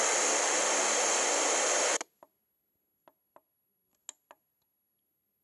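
FM radio hiss on an empty frequency, cutting off suddenly about two seconds in as the radio is retuned. It is followed by five short clicks from the tuning buttons being pressed.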